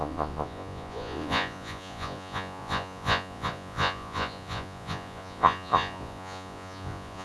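Wooden pestle pounding garlic and chilli into a paste in a stone mortar: a steady run of dull knocks, about three a second, with the last two strokes the loudest.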